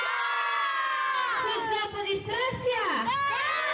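A crowd of children shouting "Da!" ("yes!") together in one long drawn-out yell that drops in pitch at its end, then more shouting and cheering from the group.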